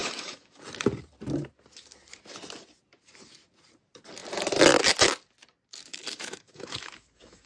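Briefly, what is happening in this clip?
Crumpled newspaper packing rustling and crinkling as hands pull it aside and lift plastic tubs out of a cardboard box. It comes in irregular bursts with short pauses.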